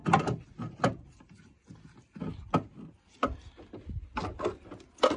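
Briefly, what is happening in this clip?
A replacement car alternator being manoeuvred into a tight engine bay, giving irregular metal clunks, knocks and scrapes as it bumps against surrounding parts and its mounting bracket.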